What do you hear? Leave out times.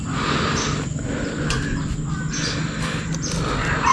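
A bird calling: a quick run of about six short, repeated high chirps, with scattered fainter chirps after it.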